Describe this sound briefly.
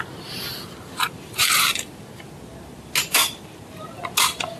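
Irregular sharp metal clicks, taps and a brief scrape, some with a short ring, as rear drum brake shoe hardware is worked by hand into place. The part keeps refusing to seat.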